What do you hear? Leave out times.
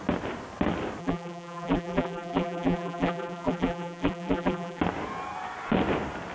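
Aerial firework shells bursting one after another in an irregular string of bangs.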